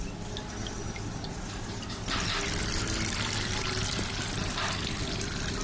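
Water trickling and splashing around small foam toy boats as their motor-driven paddles work the water, over a steady low hum. A brighter hiss comes in about two seconds in.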